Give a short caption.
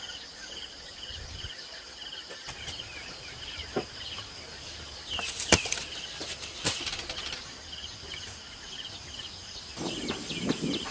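Insects chirping in a steady chorus of regular pulses, with scattered clicks and knocks.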